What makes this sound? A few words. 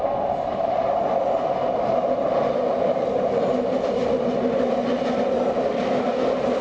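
train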